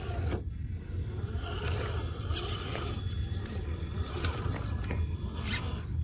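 Traxxas TRX-4 Bronco RC crawler driving past over dry leaves and twigs: a thin electric-motor whine with crackling and a few sharp clicks from the tyres, the whine stopping near the end as the truck moves off. A steady low rumble lies underneath.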